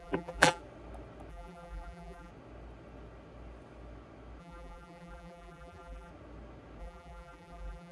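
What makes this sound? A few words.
room tone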